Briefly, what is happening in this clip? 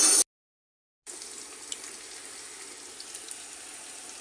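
Sliced onions sizzling in a frying pan: a steady, fairly quiet hiss, with a few faint ticks as sliced mushrooms are scraped off a wooden board into the pan.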